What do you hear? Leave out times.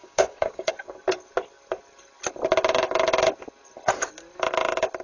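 Rubber mallet tapping a shaft oil seal into its bore in a Yamaha 125ZR's aluminium crankcase half.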